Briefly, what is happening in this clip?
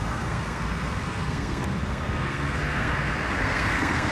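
Wind on the microphone over a low vehicle rumble.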